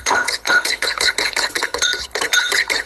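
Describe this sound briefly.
A metal fork beating eggs in a ceramic bowl.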